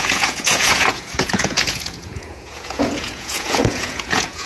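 Rubbish being picked through by hand: rustling and crackling of plastic and debris, with scattered clicks and one sharp knock about four seconds in.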